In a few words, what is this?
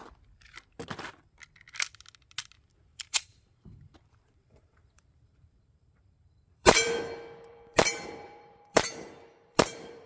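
pistol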